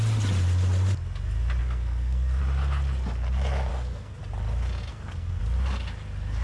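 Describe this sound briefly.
Jeep Wrangler TJ engine running at low, uneven revs as it crawls over boulders, the pitch rising and falling with the throttle, with short scrapes and crunches of tyres and underbody on rock.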